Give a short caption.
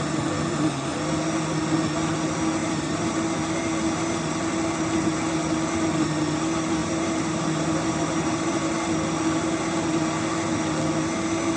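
Countertop blender motor running steadily, pureeing a thick tomato sauce with peppers, onions and mushrooms.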